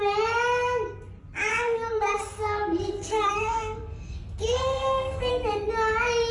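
A young boy singing unaccompanied in long phrases with held, wavering notes. He pauses for breath about a second in and again about four seconds in.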